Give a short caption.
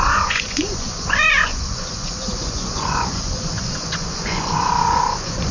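Domestic cat meowing several times, short calls that rise and fall in pitch.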